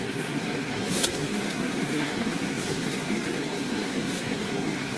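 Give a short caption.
Black shower cap being handled, with its fabric rustling and the strap's buttons clicking as it is tightened and pulled on, over a steady hum.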